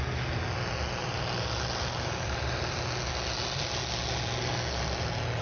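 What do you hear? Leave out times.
Heavy diesel tractor engines running steadily, one working under load as it pulls on the pulling track, with other tractor engines running close by.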